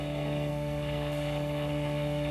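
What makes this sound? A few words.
drone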